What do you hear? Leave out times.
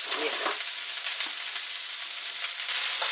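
Broccoli sizzling in canola oil in a very hot wok, with a wooden spoon stirring it and now and then knocking and scraping against the pan.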